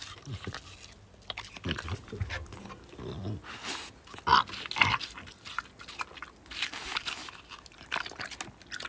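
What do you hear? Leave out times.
A French bulldog's noisy breathing and grunts, heard in uneven stretches.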